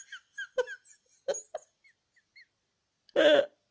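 A woman laughing: a high rising peal trailing off into short, faint giggles and breaths, then one louder burst of laughter near the end.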